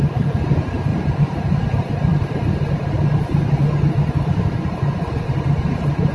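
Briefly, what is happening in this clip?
Steady low mechanical drone of shipboard machinery, unbroken throughout.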